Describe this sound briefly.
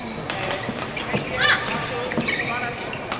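A badminton rally: several sharp racket strikes on the shuttlecock and high squeaks of players' shoes on the court mat, over a background of crowd voices.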